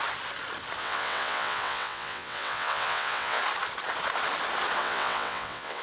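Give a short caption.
Wind rushing over the microphone while edges scrape on packed snow during a descent of a groomed ski run.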